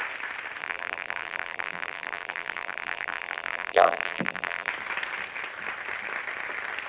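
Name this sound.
film hiss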